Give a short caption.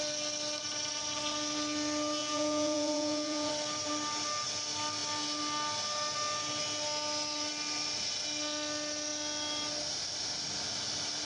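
CNC router spindle running with a steady whine over a hiss as its bit cuts curved grooves into a wooden panel.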